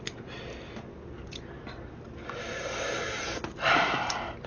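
Chewing and biting into a piece of glazed fried chicken close to the microphone: a few small clicks, then two longer noisy stretches past the halfway point.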